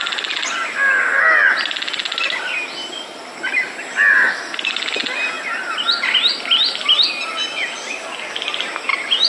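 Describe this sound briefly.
A chorus of frogs calling.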